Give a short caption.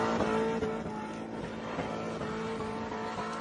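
LS1 V8-powered Holden VN Commodore skidding and spinning donuts, its engine revving up and down hard and its rear tyres squealing continuously.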